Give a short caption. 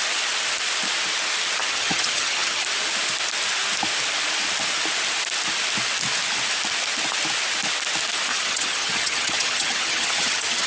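Steady rain falling in woodland: an even hiss with many separate drops ticking sharply.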